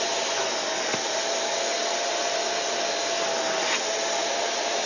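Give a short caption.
Carpet extractor's vacuum motor running as its hand tool sucks the cleaning water out of a carpet floor mat: a steady rushing suction noise with a constant whine.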